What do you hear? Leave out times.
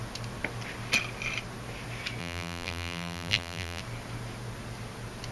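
Lego plates being handled and pressed together: a few scattered small plastic clicks.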